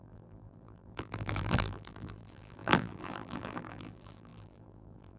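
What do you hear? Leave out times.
A deck of oracle cards shuffled by hand: bursts of riffling and sliding cards.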